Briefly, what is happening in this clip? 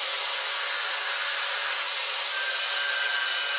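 End mill on a five-axis machining centre trochoidal-milling a titanium blisk, with liquid-nitrogen cryogenic cooling and MQL fed through the spindle and tool: a steady hissing cutting noise.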